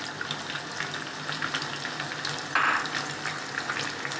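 Onions frying in hot oil for a baghar (tempering), a steady crackling sizzle with many small pops as they start to brown. A short louder burst of sizzle comes about three seconds in.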